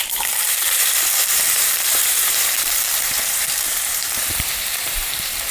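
Chopped onions dropped into hot oil in a nonstick kadai, sizzling hard at first and slowly dying down, with a wooden spatula starting to stir them near the end.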